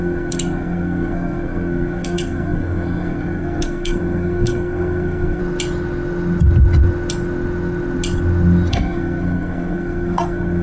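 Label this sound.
computer clicking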